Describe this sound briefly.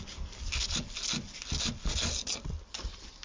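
Shovel scraping over paving and scooping broken brick rubble, with irregular knocks and clinks of bricks and brick fragments.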